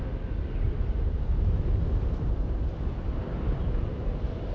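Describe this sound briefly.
Wind buffeting an action camera's microphone.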